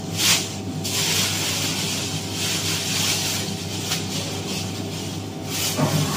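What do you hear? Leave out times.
Thin plastic bags crinkling and rustling faintly in irregular bursts as food is handled and packed into them.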